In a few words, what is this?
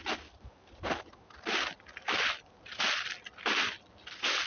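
footsteps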